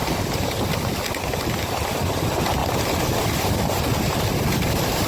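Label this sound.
sled runners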